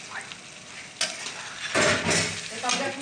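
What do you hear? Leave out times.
Long metal spatula stirring and scraping chicken in thick masala gravy around a metal kadai, the curry sizzling as it fries.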